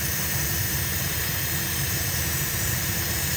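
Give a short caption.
Gravity-feed airbrush spraying 2K clear coat onto a plastic model car body: a steady air hiss over a continuous low machine drone.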